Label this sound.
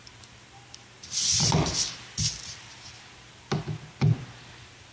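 side cutters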